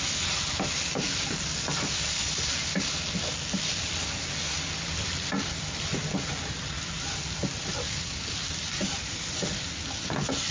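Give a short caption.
Fried chicken pieces sizzling in masala in a non-stick kadai as a spatula stirs them, with irregular knocks and scrapes of the spatula against the pan.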